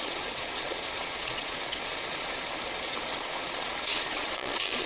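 Steady hiss of heavy rain falling outside, with a few light clicks near the end.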